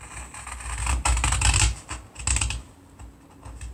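Scissors snipping through a folded sheet of paper: a quick run of crisp cuts about a second in, a few more shortly after, then a pause.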